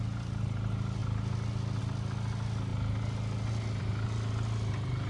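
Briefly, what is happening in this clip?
2009 Arctic Cat Z1 snowmobile's four-stroke three-cylinder engine idling steadily.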